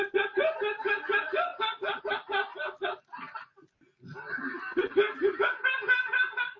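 Men laughing hard and uncontrollably in rapid, rhythmic 'ha-ha-ha' pulses, about five a second. The laughter breaks off for about a second past the middle, then starts up again.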